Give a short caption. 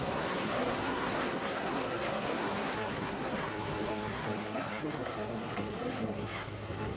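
Sikorsky S-61 firefighting helicopter lifting off and climbing overhead.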